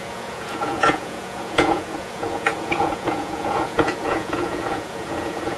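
Sharp clicks and ticks as a plastic USB power adapter case is worked in a small bench vise to crack it open. A loud click comes about a second in, and a few more over the next two seconds, then a run of quieter clicks and scrapes.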